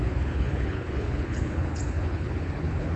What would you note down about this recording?
Park near 170th Street. Birds can be heard singing, cars, trucks and motorcycles pass in the background. Car alarms are heard, heavy ambient noise. Car alarm sound in the background, at the end a plane passing.